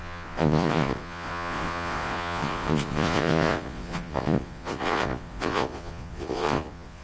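Hollow plastic knocks and scraping as a Kickass dual battery box is shifted and set down on a ute tub's ribbed plastic bed liner. There are several separate clunks, with sliding scrapes between them in the first half.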